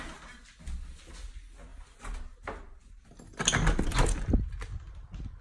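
A door is opened and walked through with knocks and handling noise. About three and a half seconds in comes a louder rattle and clatter as a glass-panelled outer door is pushed open.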